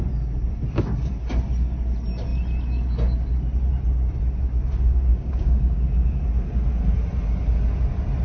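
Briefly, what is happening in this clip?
Birds chirping and a steady high insect drone over a low rumble.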